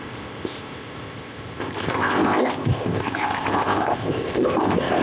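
Kayak paddle strokes starting about two seconds in: the blades dipping and splashing through the water with gurgling drips, and one sharp knock about three seconds in.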